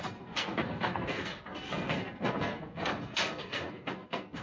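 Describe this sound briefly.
Cattle being loaded into a metal stock trailer.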